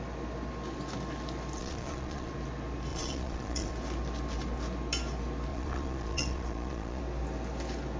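Kitchen knife cutting through a crisp breaded pork cutlet on a plastic cutting board, the blade scraping and clicking against the board a few times in the middle, over a steady low hum.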